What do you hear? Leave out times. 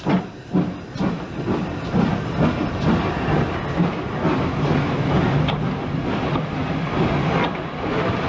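Steam locomotive working a passenger train past, its cylinder drain cocks blowing.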